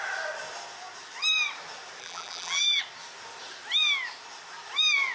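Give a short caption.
Young kitten mewing while being bottle-fed. It gives a softer, rougher cry first.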